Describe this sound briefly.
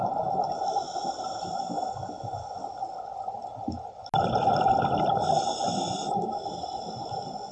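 Underwater sound of a scuba diver breathing through a regulator: hissing inhalations and rumbling bursts of exhaled bubbles.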